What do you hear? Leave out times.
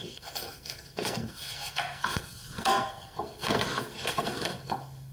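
Irregular light clicks, knocks and clatters of small metal motorcycle parts being handled and fitted by hand.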